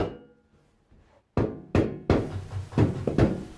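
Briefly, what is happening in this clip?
Hammer tapping a tapered rigger's bar into the corners of a cut hole in a sheet-aluminium door skin, rounding over the edge.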